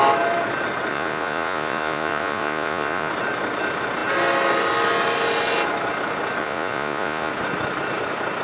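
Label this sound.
train horn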